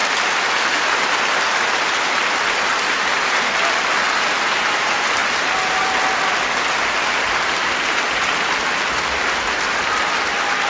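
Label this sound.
audience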